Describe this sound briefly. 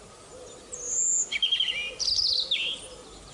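European robin singing.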